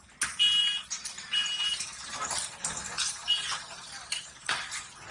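A large fish knife striking the wooden log block while cutting a rohu: two sharp knocks, about half a second in and near the end, with quieter clicks and handling of the wet fish flesh between.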